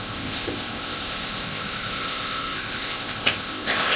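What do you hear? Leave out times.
DEVE hydraulic elevator car travelling, a steady low hum of its machinery.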